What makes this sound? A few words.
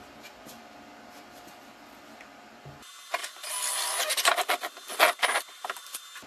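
drill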